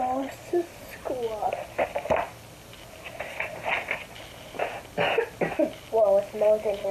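A child's voice speaking softly in short, indistinct snatches, with a few brief, sharp noises in between.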